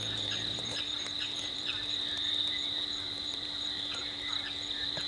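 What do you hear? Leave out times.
Night insect chorus: crickets trilling steadily in one high band, with scattered faint ticks.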